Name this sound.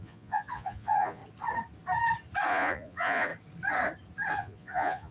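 puppy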